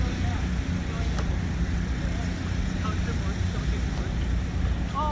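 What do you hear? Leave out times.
Steady low rumble of distant traffic throughout.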